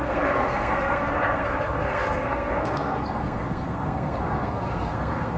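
Steady distant drone of a passing vehicle, easing off in the second half, over a low outdoor rumble.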